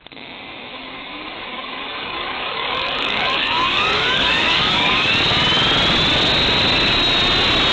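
Align T-Rex 450SE V2 electric RC helicopter heard from its own on-board camera as the rotor spools up on the ground. Several whining tones glide in pitch as the sound grows louder over the first five seconds or so, then holds steady.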